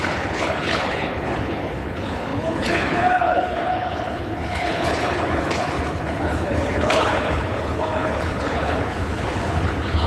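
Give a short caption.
Ice hockey play in an indoor rink: repeated sharp knocks and thuds of puck, sticks and players against the boards and ice, over indistinct shouting and talk from players and spectators.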